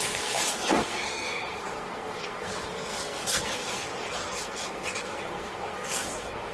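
Soft fabric rustling as cloth cat beds and a striped fabric tube are handled, with one sharp knock about half a second in and a smaller tap a little past halfway.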